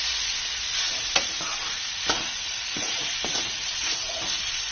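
Grated coconut and sugar sizzling in ghee in a steel pan while a metal spatula stirs and scrapes it, roasting until the coconut's milk dries off. The spatula clicks against the pan now and then, most sharply about one and a half seconds in.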